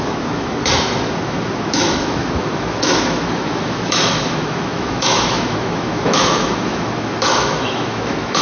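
A sharp knock repeating at an even pace, about one a second, ten times, each with a brief ringing tail.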